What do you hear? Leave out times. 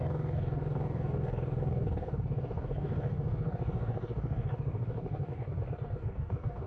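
Inboard engine of a motorized outrigger boat (bangka) running steadily under way.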